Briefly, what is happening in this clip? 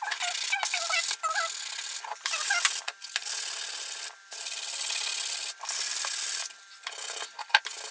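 Sandpaper rubbed back and forth by hand on a wooden acoustic guitar bridge, cleaning the gluing surface after the bridge lifted off. The strokes are uneven, with short pauses.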